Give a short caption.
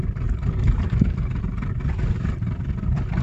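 A small fishing boat's engine running steadily, a low rumble with a faint steady hum above it.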